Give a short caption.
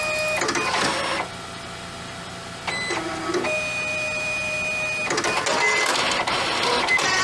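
HID Fargo DTC4250e ID card printer printing a test card.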